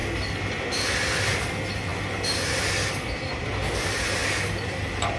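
Band sawmill running: a steady low hum from the drive with a high hiss of the blade that swells and fades about every second and a half. A few sharp clicks or knocks come near the end.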